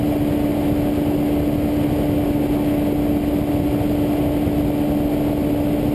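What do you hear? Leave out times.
Weight-shift microlight trike's engine and propeller running at steady cruise power, one unchanging pitch throughout, over a low rush of wind on the microphone.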